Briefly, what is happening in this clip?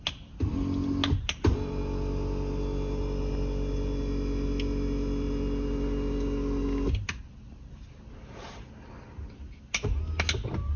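Tesla power passenger seat motor running as the seat is driven from a switch: a click.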